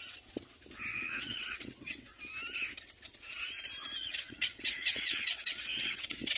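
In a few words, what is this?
cormorant chick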